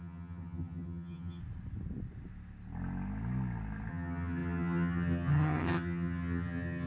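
Mercedes CLA 45 AMG's turbocharged four-cylinder on a performance exhaust idling, then launching hard about two and a half seconds in. The revs climb steeply through first gear, a sharp crack comes at the shift to second, the revs climb again more slowly, and the sound falls away abruptly near the end.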